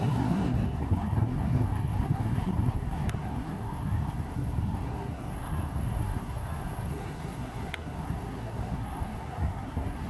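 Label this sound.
van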